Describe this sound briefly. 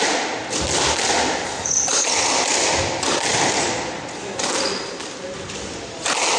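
Squash rally: the ball cracks off rackets and thuds against the walls in a quick irregular series of sharp knocks that echo in the court, with short high squeaks from court shoes on the hardwood floor here and there.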